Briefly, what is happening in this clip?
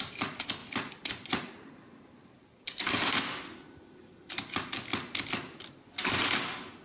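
1967 Olympia AE-8 electric adding machine with its case removed, running through its motor-driven cycles as keys are pressed. About ten short bursts of rapid mechanical clacking follow one another with brief pauses between.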